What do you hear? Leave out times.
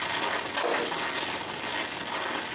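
Oxy-acetylene welding torch hissing steadily while filler rod is melted onto a steel shaft to build up its worn diameter.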